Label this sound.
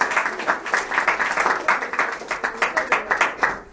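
applause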